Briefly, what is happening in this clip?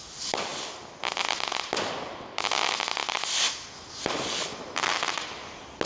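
Consumer 1.3G firework rockets firing one after another: short rushing whooshes as they go up, several sharp bangs as they burst, and spells of fast crackling from crackling-star effects.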